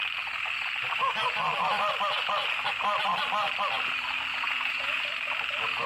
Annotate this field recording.
Frogs chirping, Goose calls, Dogs barking, Zoom H2n MS+XY